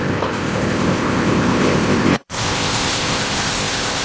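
Ocean surf rushing and breaking. About halfway through, the sound cuts out for an instant and gives way to the steady rush of a waterfall pouring into a pool.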